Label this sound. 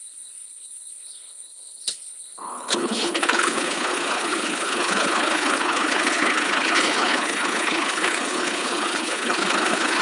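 toy tractor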